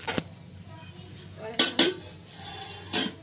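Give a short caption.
Steel utensils clattering on an aluminium cooking pot.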